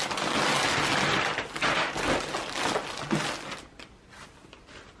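Plastic mailer bag rustling and crinkling as it is handled and a clothing item in a clear plastic bag is pulled out, with a few sharper crackles about one and a half seconds in. The rustling fades to faint handling clicks for the last couple of seconds.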